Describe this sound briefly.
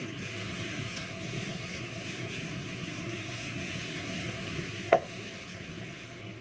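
Washing at a kitchen sink.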